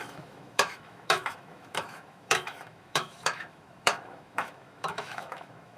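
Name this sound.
spoon on pot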